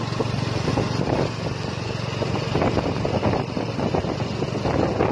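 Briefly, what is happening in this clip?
Motorbike-drawn tuk-tuk under way: its engine runs with a steady low hum, over road noise and the frequent small rattles and knocks of the open passenger cart.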